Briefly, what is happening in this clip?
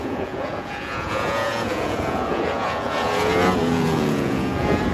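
A pack of racing superbikes coming through a corner, several engines overlapping as each revs up and down through the gear changes.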